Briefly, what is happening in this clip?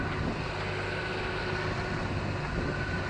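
Outboard motor of a MacGregor 26-X sailboat running under way at a steady speed, a constant drone with water rushing along the hull.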